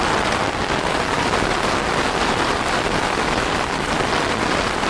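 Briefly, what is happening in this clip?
Light rain falling steadily on an umbrella canopy: a dense, even hiss of many small drops that neither builds nor fades.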